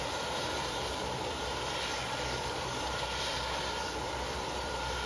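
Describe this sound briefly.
Leonardo AW139 helicopter's twin turbine engines and main rotor running steadily as it hovers low over a rooftop helipad coming in to land, with a steady high turbine whine over the rotor noise.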